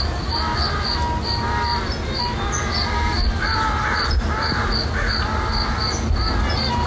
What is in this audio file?
Soundscapes > Nature
Wind in elm trees, Patrick playing violin, woodpecker, crows 06/09/2024
Wind in elm trees, Patrick playing violin, woodpecker, crows
crows, rural, violin, wind, woodpecker